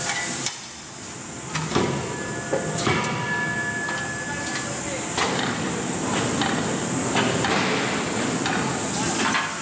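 Irregular metallic clanks and knocks of tools and metal parts being handled on a large forging hammer, some ringing briefly, over a steady high hiss.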